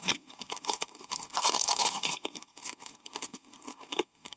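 Iceberg lettuce leaves being peeled off the head by hand: crisp crackling and tearing in irregular bursts, loudest about one and a half seconds in, then fainter.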